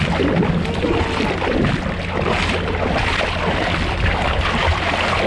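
Shallow sea water sloshing and splashing close to the microphone: a steady noisy wash broken by many small splashes.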